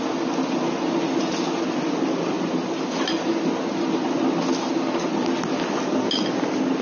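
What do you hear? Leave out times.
Pot of water boiling for parboiling biryani rice: a steady bubbling hiss, with a few light clinks of a utensil against the pot.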